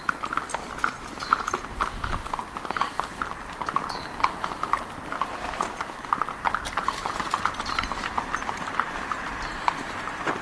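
Horse hooves clip-clopping on hard urban ground, a steady, irregular run of overlapping clops.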